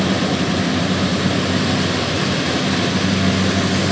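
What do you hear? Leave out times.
Kubota DC-105X combine harvester running steadily at working speed: an even, unbroken machine drone with a low hum.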